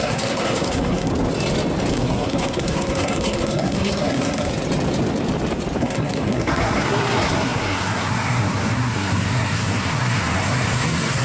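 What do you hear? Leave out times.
Classic and custom cars pulling out and driving past slowly one after another, engines running at low revs: a lowered Chevrolet S-10 pickup, a 1965 Ford Galaxie 500.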